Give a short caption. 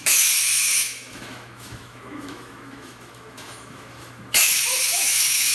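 Haunted-house pneumatic scare effect blowing loud bursts of hissing air.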